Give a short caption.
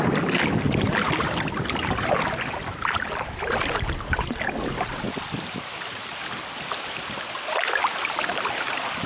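Water rushing and splashing around a kayak moving down a rippling river current.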